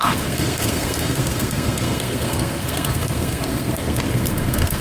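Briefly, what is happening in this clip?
A utensil scraping food off a wooden cutting board into a stainless steel bowl.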